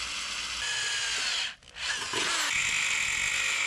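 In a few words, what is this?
angle grinder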